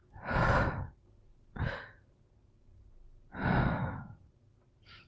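A man's breaths close to the microphone: a long sigh about half a second in, a short breath, then another long sigh about three and a half seconds in, and a faint short breath near the end.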